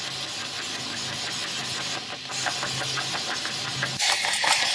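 Spirit box radio sweeping through stations: a steady run of rapid chopped static with a low hum under it, turning to a louder hiss about four seconds in.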